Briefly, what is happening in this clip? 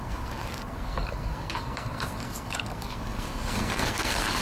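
Rustling and crinkling of a bag being handled.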